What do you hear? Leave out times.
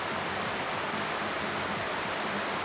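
Steady, even sound of a fast mountain stream running over boulders.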